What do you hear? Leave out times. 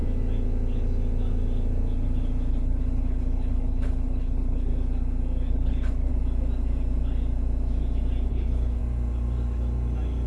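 Interior running sound of a Hakodate City Transportation Bureau 3000-type tram.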